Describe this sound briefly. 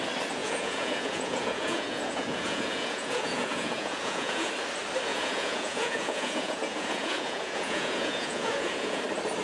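Loaded coal hopper cars of a freight train rolling past at close range: a steady, loud rumble with wheels clicking over the rail joints.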